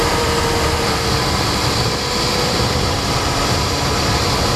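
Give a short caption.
Sport motorcycle engine running at speed on a race track, its pitch climbing and dropping with throttle and gear changes, under heavy wind rush on the bike-mounted microphone.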